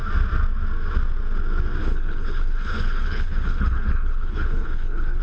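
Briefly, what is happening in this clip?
Renault Megane RS 265 Trophy's 2.0-litre turbocharged four-cylinder driven around a track, heard from a camera mounted on the outside of the car: heavy wind buffeting and road noise over the engine, whose pitch rises and falls with the revs.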